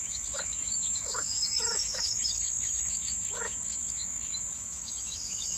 Neo Thronio coast, evening sounds - crickets, birds, frogs.
Coastal area with grasses. Corn bunting, Cettis warbler, crickets, frogs.